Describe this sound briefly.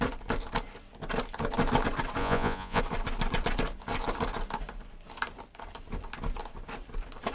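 A thin metal tool scraping and picking rust and dried crud out of the corroded pivot casting of an old potato slicer, a dense run of small metal-on-metal clicks and scrapes.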